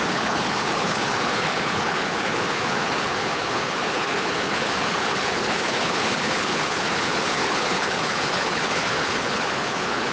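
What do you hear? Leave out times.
Steady rushing noise of the sea surf, swelling and easing slowly; no bird calls can be heard.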